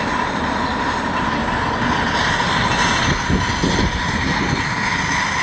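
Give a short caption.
A 7.25-inch gauge live-steam Clishay beam-engine locomotive running along the track, hauling loaded ridecars, with a steady mix of engine and rail noise.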